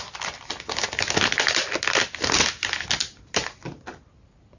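Clear plastic blister packaging crinkling and crackling as a replacement phone battery is unpacked by hand, stopping about four seconds in.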